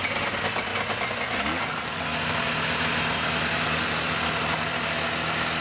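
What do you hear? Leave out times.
1977 Ski-Doo Olympique 340's Rotax two-stroke twin running just after a first start in years.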